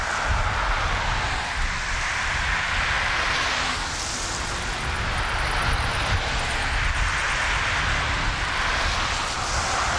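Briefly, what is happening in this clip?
Road traffic.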